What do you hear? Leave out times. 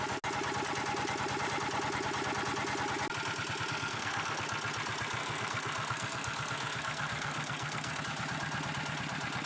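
Engine of a large water pump running steadily, with a fast, even pulsing rhythm.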